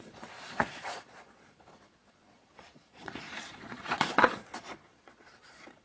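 Paper photographs being handled and shuffled by hand: rustling with light taps and clicks in three short bouts, at the start, about half a second in, and around three to four seconds in.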